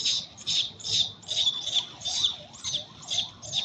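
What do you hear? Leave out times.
An animal calling.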